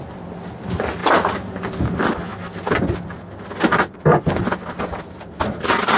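Clear plastic packaging bag crinkling and tearing as it is ripped open and a fabric pouch is pulled out, in several separate rustling bursts.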